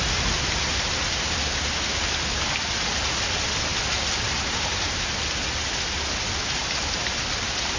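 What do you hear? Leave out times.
Steady heavy rain with rolling thunder.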